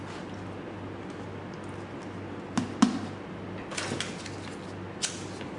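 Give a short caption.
A handful of short clicks and paper rustles from hands working with a kraft paper strip and scissors on a worktable, over a steady low hum.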